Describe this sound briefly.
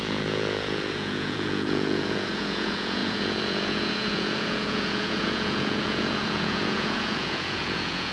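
Twin-turboprop aircraft, a de Havilland Canada Twin Otter, taxiing with its engines running steadily. A thin high turbine whine sits over the deeper propeller drone.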